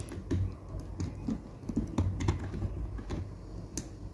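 Small irregular clicks and taps of plastic LEGO Technic parts being handled and pressed together, with a sharper click about four seconds in.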